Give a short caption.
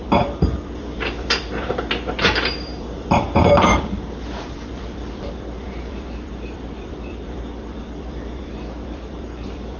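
Metal parts of a HydroVac brake booster clinking and knocking as a round metal plate is handled and set onto the assembly in a bench vise: a scatter of light strikes.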